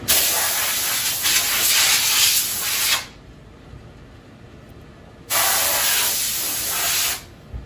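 Compressed-air blow gun hissing in two blasts, about three seconds and then two seconds long, blowing grinding dust off the broken ceramic platter pieces.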